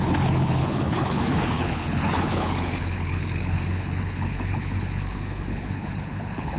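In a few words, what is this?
diesel locomotive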